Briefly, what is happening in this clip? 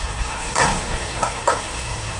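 Irregular sharp knocks and clicks of mud crab shells and claws against a metal wok as the crabs are handled and their ties pulled off, about ten taps.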